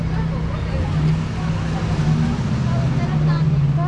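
Street traffic at a busy city corner: a vehicle engine runs with a low, steady hum that shifts pitch slightly a few times, under faint chatter of people nearby.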